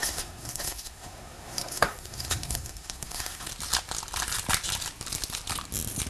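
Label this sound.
card packaging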